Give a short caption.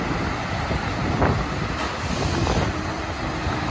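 Steady city street noise: a low rumble of traffic with some wind on the microphone.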